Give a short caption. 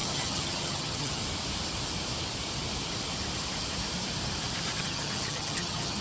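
Steady outdoor background noise: a low rumble under an even hiss.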